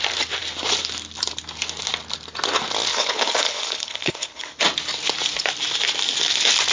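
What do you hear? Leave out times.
Padded mailer with bubble-wrap lining crinkling and rustling as it is handled and cut open with a utility knife.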